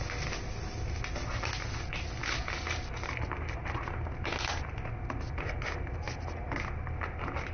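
Paper sachet of vanilla sugar crinkling faintly as it is shaken and squeezed empty over a mixing bowl, in scattered small crackles with a louder one about halfway through.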